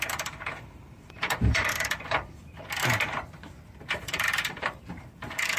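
Socket ratchet on a long extension clicking in short bursts as it is swung back and forth, about five bursts roughly a second apart, working a 14 mm catalytic converter bolt loose. A dull knock sounds about one and a half seconds in.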